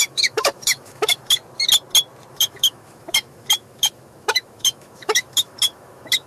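A pair of peregrine falcons calling to each other with rapid, repeated short calls, about three to four a second, some rising in pitch. The calls are given face to face in the nest scrape, as is typical of the pair's courtship ledge display.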